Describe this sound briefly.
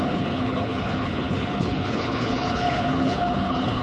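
Zürich tram passing close by on street rails.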